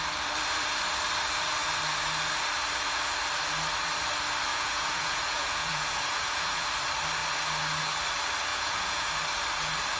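Steady whirring hiss of a small electric motor running at constant speed, with a thin high whine over it.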